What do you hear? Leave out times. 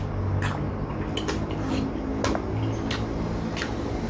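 Close-up eating sounds.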